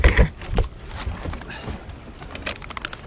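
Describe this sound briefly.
Kayak paddling.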